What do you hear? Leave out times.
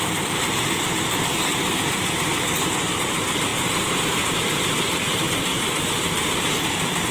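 Kuldeep 932 combine harvester's diesel engine running steadily, a dense, even mechanical noise.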